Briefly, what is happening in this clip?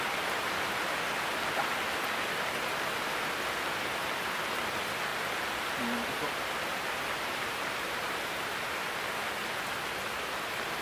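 Steady rain falling on a coconut palm grove, an even hiss that holds at the same level throughout.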